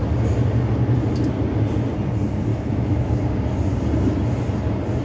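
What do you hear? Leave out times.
Metro-Cammell M-Train electric multiple unit of the Hong Kong MTR running, heard from inside the car: a steady, loud rumble of wheels on rail and running gear, mostly low in pitch.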